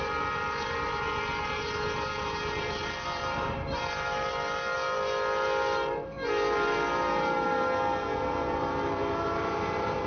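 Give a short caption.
Air horn of an EMD switcher locomotive sounding a chord in three blasts, the last one long, as the train approaches.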